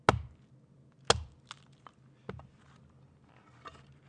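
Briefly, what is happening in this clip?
Hatchet chopping and splitting kindling from a wood log: irregular sharp chops.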